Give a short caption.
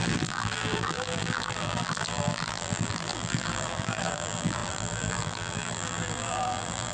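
Horse galloping on turf, with a steady rhythm of hoofbeats.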